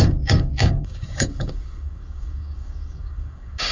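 Hammer striking a hammer-type lug crimper about five times in quick succession, crimping a copper lug onto a battery cable. Near the end a butane torch is lit and runs with a steady hiss.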